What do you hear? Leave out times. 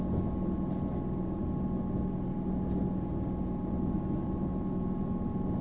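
Interior of an Alstom Comeng electric suburban train under way: a steady rumble of wheels on rail and traction motors with a faint steady whine.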